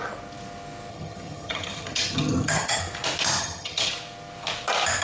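Small folding mini gas stove being handled, its metal legs and pot supports clicking and clattering as they are swung out and set in place. The clatter starts a little under two seconds in and comes in quick bursts of metal-on-metal clicks.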